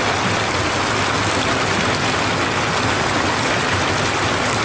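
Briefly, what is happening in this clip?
Steady, even rushing noise like a running stream, with no change in level or pattern.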